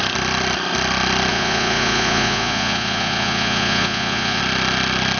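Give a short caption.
Dremel scroll saw running steadily, its blade going up and down as it cuts a small wooden lure blank.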